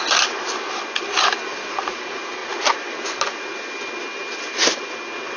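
About half a dozen light clicks and short rustles, spread irregularly, over a steady hiss with a faint high-pitched whine.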